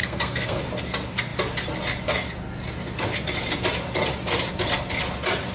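Wire whisk clicking and scraping against a glass mixing bowl in quick, irregular strokes while butter, sugars, milk and vanilla are mixed by hand, with a brief lull about two and a half seconds in.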